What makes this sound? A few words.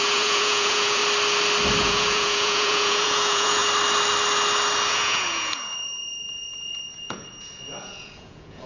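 hair dryer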